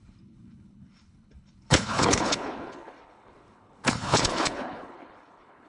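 Two close shotgun blasts about two seconds apart, fired at deer, each followed by about a second of echo rolling away.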